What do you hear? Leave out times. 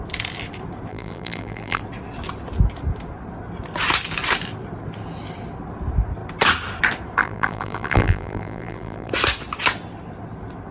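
Manual spring-powered toy BB rifle being worked and fired: scattered plastic clicks and clacks from the cocking and trigger, with several sharper snaps of shots at irregular intervals.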